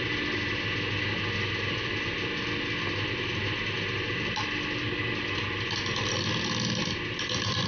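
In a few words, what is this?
wood lathe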